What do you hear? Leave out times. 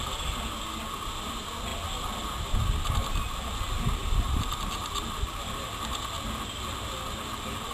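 Train of open passenger wagons and a brake van rolling slowly past on the rails, wheels rumbling.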